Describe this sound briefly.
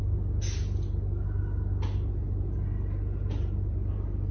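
Kittens purring: a steady low rumble.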